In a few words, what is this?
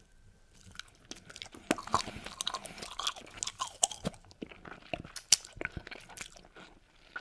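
bubblegum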